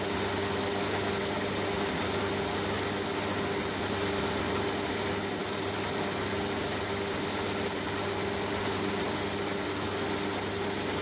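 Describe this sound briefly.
Chinese mini lathe on a converted belt drive, running steadily at 540 rpm while milling steel. The motor and belt drive make an even hum with a clear steady tone.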